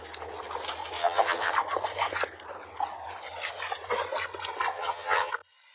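Garden hose spray nozzle shooting a jet of water that splashes against a dog snapping at it: a dense, rough hiss of spray with many small spattering clicks. It cuts off suddenly shortly before the end.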